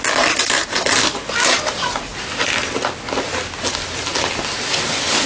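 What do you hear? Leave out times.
Rustling and crinkling in irregular bursts as an electric breast pump is pushed back into its fabric tote bag and the bag is handled.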